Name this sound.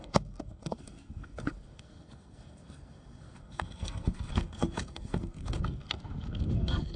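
hook-up plug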